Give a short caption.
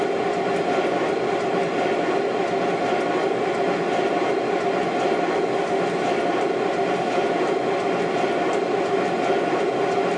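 Steady mechanical running noise of a 5-inch gauge Stirling Single model locomotive's driving wheels and motion turning over, even and without exhaust beats, with a faint steady hum.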